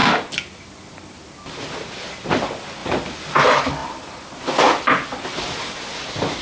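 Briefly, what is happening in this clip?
Kitchen handling sounds: a few sharp knocks and clatters, and short rustles as paper towel is pulled and torn from a countertop holder.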